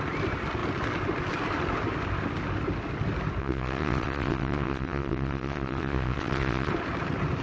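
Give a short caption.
Steady noise of a car driving through a hailstorm, heard from inside the cabin: precipitation beating on the car body mixed with tyre noise on the wet, hail-covered road.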